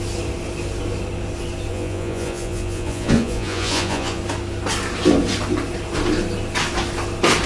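Scattered knocks and rustles of someone moving about and handling things in a kitchen, starting about three seconds in, the loudest knock near the end, over a steady low hum.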